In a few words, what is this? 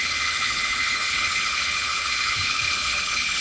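sprayer pump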